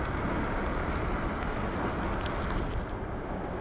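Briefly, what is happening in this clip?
Wind rushing over the microphone with road noise from riding an electric bike in traffic.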